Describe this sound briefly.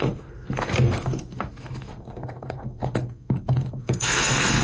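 Cordless power driver running in short bursts as it drives a toggle bolt screw through a towel bar's metal mounting bracket into drywall.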